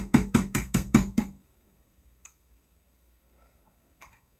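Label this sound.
hammer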